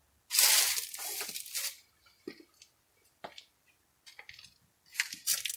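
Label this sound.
footsteps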